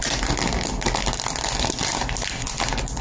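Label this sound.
plastic packet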